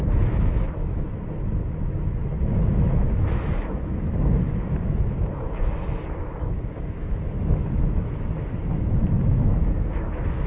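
Wind rumbling and buffeting on the microphone of a moving scooter, with a faint steady hum underneath. A higher rushing noise swells up and fades several times.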